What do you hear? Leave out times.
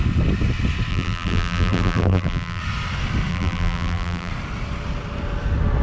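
Tracked New Holland tractor's diesel engine running as it drives past, its rubber tracks rolling while it pulls a snowmobile-trail groomer drag through the snow. It makes a steady low rumble.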